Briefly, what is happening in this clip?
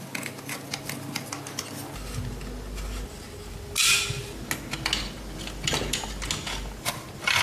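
Scattered small clicks, taps and a few sharper knocks of plastic and metal parts being handled and fitted together on a model car kit, including wire connectors being pushed into their sockets.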